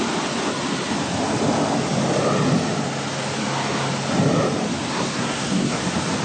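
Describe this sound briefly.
A wet wash mitt rubbing over a foamed tyre and plastic hubcap.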